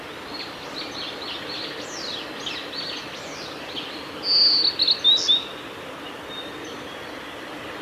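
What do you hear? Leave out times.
Male blue-and-white flycatcher (ōruri) singing.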